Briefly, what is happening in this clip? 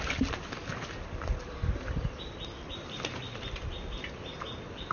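Hands squelching and splashing in wet mud and shallow water, with irregular wet slaps and sloshes.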